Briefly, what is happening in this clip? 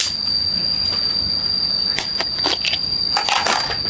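A steady high-pitched insect drone, with intermittent rustling and crackling over it.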